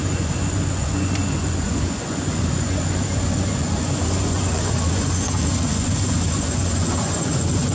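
Steady high-pitched drone of insects, with a steady low rumble underneath that grows a little louder near the end.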